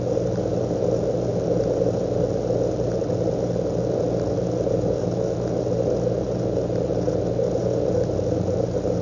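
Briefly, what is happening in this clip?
Steady room tone: a constant low hum with a faint hiss under it, unchanging throughout.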